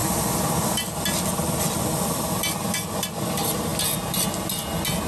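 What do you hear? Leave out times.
Metal utensils clinking and tapping against steel cookware at a street-food stall.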